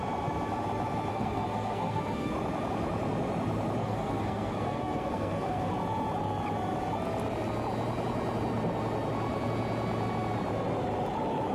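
Steady engine drone with a low hum and a faint wavering whine, unchanging throughout.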